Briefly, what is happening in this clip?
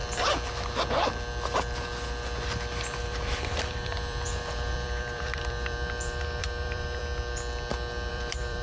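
Air-conditioning condenser's contactor humming steadily, its coil energised while the compressor and fan stay off: the unit gets no line power because the disconnect has no fuses in it.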